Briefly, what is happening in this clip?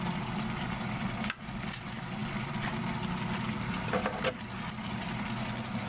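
Pork and onions simmering in an electric cooking pot: a steady low hum and bubbling, with occasional clicks of a utensil against the pot.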